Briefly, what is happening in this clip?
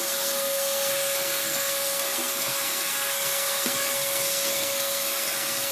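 Ridgid HD0600 6-gallon wet/dry shop vacuum running steadily and loud: a constant motor whine at one pitch over a rushing air hiss, with a few faint knocks.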